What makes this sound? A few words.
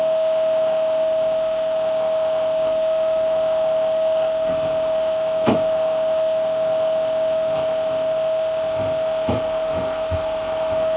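vacuum cleaner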